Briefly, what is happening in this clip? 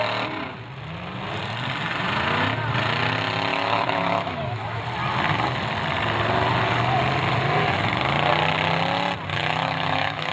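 Demolition derby cars' engines running and revving, rising and falling in pitch over and over, with a few sharp knocks.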